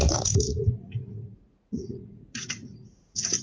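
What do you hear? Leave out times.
Handling noises: irregular clicks and short scratchy rustles over a low buzzing hum that drops out briefly a few times.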